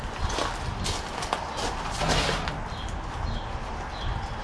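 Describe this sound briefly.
Handling sounds of masking off a metal tool box: painter's tape pulled and pressed on with short scattered rustles and clicks, and shoes shifting on gravel.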